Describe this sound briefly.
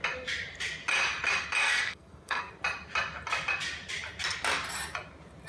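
Metal forks and a knife clinking and scraping against a ceramic plate as cake is cut and served.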